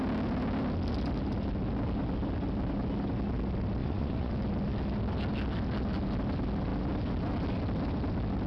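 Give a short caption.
Buell motorcycle engine running steadily and very loud at low street speed, heard up close from the bike being ridden.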